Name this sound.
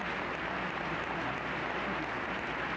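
applause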